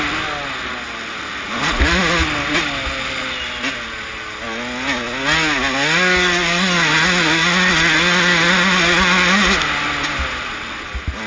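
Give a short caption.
Suzuki RM144 two-stroke motocross bike engine heard from the rider's helmet, revving hard and backing off again and again, its pitch climbing through the gears and dropping into corners, with a rushing hiss of air over the microphone. A few sharp knocks cut in along the way.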